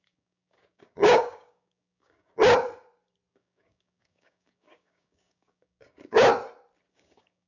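A dog barking three times, single loud barks: two a second and a half apart, then a third about four seconds later. They are barks the dog offers while waiting for a treat held out to it during clicker training.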